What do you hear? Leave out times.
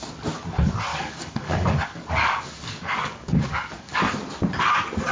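A French bulldog and a large black dog play-wrestling.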